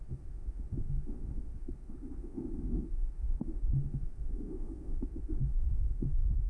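Muffled underwater rumble with irregular low thumps as water moves against a submerged camera, and one sharper tap about three and a half seconds in.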